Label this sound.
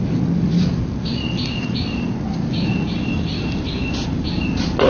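banana in bowl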